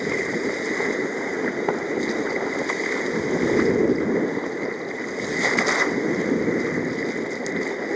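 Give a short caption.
Sea kayak in rough, breaking waves: water rushing and sloshing around the hull in surges, with wind on the microphone.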